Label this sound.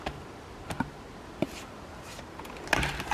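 axe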